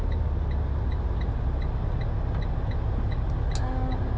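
Semi-truck diesel engine running with a steady low rumble heard inside the cab, while the turn signal ticks evenly about three times a second.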